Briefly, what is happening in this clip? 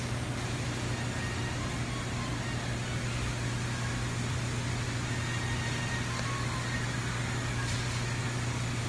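Steady low machine hum with a few faint ticks.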